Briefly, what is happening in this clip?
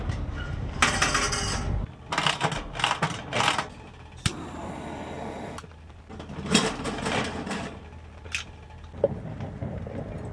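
Camping gear being handled: a series of metal and dishware clinks, knocks and rattles as things are picked up and set down, with a few short rushes of noise in between.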